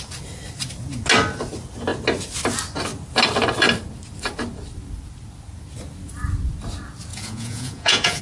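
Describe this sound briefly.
Irregular metallic clicks and knocks of a steel steering knuckle and hub being handled and fitted onto new ball joint studs.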